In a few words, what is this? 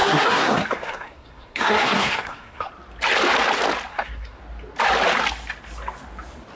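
pouring water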